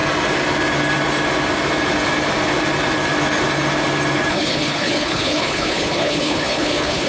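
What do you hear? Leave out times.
1950s SIP Hydroptic No 6 jig borer running a face mill at about 130 RPM on a light skim cut across a steel plate: a steady machining noise of spindle drive and inserts cutting steel.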